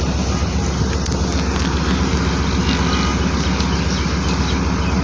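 Diesel-electric locomotive engine running, a steady low drone.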